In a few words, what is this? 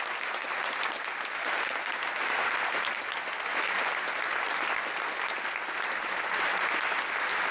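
audience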